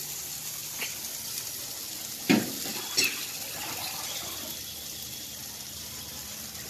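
Cooked toor dal sizzling in a kadai of hot oil tempering, just after it has been added. A steel ladle knocks against the pan twice, about two and a half seconds in and again just after.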